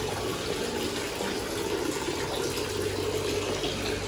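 Water from a courtyard wall fountain splashing steadily into its basin.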